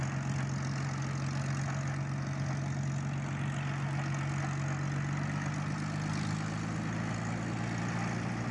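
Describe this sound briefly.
Hawker Hurricane Mk IIa's Rolls-Royce Merlin V12 engine running steadily at low ground and taxiing revs.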